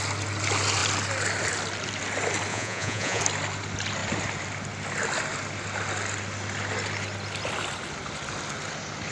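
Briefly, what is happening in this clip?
Outdoor ambience around floodwater: a steady low hum under an even wash of noise.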